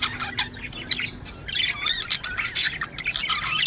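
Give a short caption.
Budgerigar chatter: a dense, unbroken run of rapid chirps, warbles and squawks, the calls played to bring budgies into breeding condition.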